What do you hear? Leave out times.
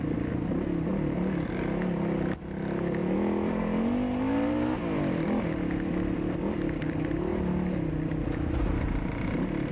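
Dirt-bike engine running under way, its pitch rising and falling again and again as it is revved and shifted through the gears.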